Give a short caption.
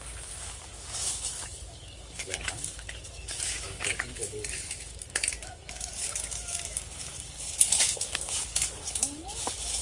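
Outdoor rural ambience: a steady low rumble under scattered rustling and crackling, with faint voices.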